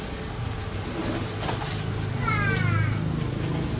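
A low, steady vehicle engine rumble that swells to its loudest about three seconds in, with one short falling call from a bird about two and a half seconds in.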